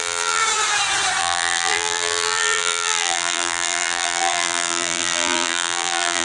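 Handheld trimmer router running at full speed, its bit cutting a hinge recess into a wooden door frame. The motor's whine wavers in pitch as the bit bites into the wood.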